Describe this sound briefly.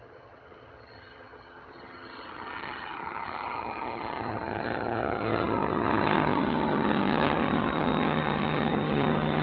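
Cessna Citation Excel business jet's twin turbofan engines at take-off power on climb-out.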